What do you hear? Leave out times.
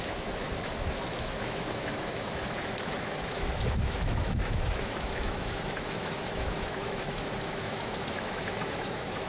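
Heavy rain falling steadily on a pomegranate tree's leaves and the ground, a dense even hiss of drops.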